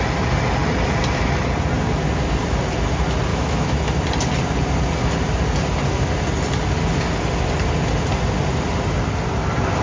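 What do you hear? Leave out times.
Steady low rumble of street traffic around an outdoor market.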